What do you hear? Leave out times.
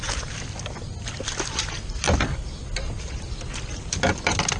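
Irregular knocks and clatter of fishing gear, rod and landing net against the plastic hull of a small fishing boat while a small carp is being landed, over a steady low rumble.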